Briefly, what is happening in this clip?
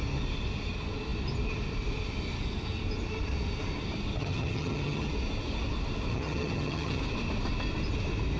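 Autorack freight cars of a CSX train rolling past close by: a steady low rumble of steel wheels on the rails, broken by scattered sharp clacks as the wheels cross rail joints.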